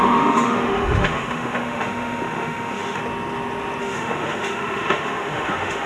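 Steady jet aircraft noise inside a KC-135 tanker's cabin, with several steady whining tones that fade out after about a second and a half. An even drone follows, broken by scattered knocks and clicks.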